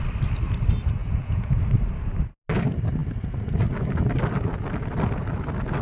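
Wind buffeting the microphone of a moving vehicle, a loud rough rumble mixed with road noise. It drops out completely for a split second near the middle, at a cut in the footage, then carries on.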